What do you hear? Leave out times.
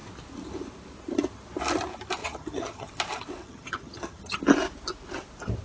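A person chewing crispy curly fries in soft, irregular crunches and mouth clicks.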